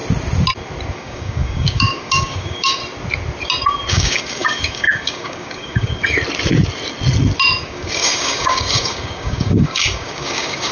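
Eating noises from a bowl of meatball and sweet corn soup: a metal spoon clinks against the bowl between slurps and chewing, in a run of short separate clicks and soft mouth sounds. Plastic crinkles near the end.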